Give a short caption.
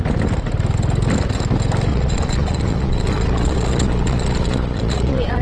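Small motorcycle ridden at road speed, its engine and the wind on the microphone making a steady low rumble.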